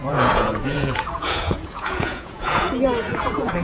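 A man breathing hard through his mouth while hiking up a steep trail, a run of quick, audible breaths in and out, out of breath from the climb. Voices are faint behind.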